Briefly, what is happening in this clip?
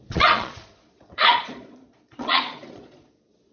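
Ibizan Hound puppy barking.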